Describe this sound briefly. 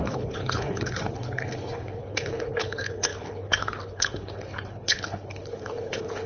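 Close-up chewing of mouthfuls of rice mixed with curry, eaten by hand, with many short mouth smacks and clicks. A steady low hum runs underneath.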